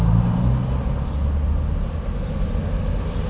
rain gutter, tyrševa - seldom rain drops